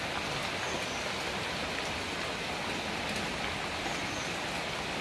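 Heavy rain falling steadily as a dense, even hiss, with scattered faint ticks of individual drops.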